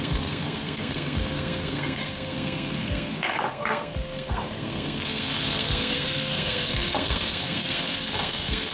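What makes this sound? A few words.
frying food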